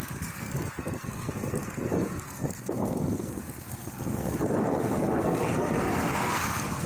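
Wind buffeting the phone's microphone in irregular gusts, growing louder through the second half.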